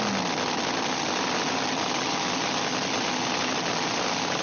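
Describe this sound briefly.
Racing car engines running steadily.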